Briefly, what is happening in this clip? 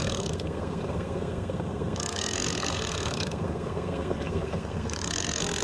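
Boat's outboard motor running steadily at trolling speed.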